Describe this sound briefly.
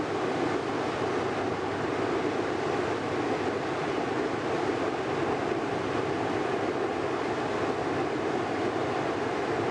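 Loaded Rhine inland cargo vessel passing close by: a steady rush of water along its hull and bow wave, mixed with the low drone of its ship's diesel.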